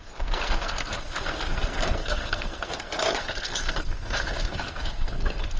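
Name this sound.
horse-drawn plow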